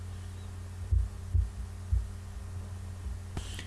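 Steady low electrical hum on the recording, with three dull low thumps in the first half, like bumps against the desk or microphone, and a brief sharper noise near the end.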